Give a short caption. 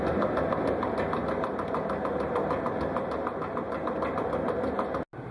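Holac Cubixx slicing machine running as it cuts chicken breast into slices, a steady machine noise with a rapid, regular clicking.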